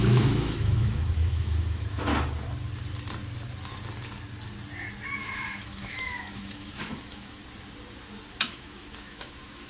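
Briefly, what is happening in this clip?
Metal ladle stirring a wok of simmering sauce, clicking and scraping against the aluminium pan.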